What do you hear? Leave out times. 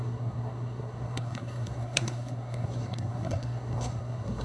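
Handling noise: scattered light clicks and taps.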